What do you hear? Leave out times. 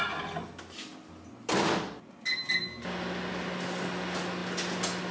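Over-the-range microwave oven being loaded and started: a few knocks as the door is handled, a solid clunk as it shuts, and a couple of keypad beeps.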